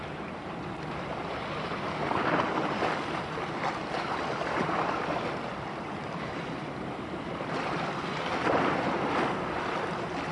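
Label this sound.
wind and waves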